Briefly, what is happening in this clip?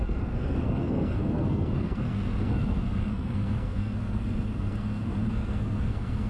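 Bass boat's outboard motor running underway, with heavy wind buffeting the microphone and water rushing past the hull.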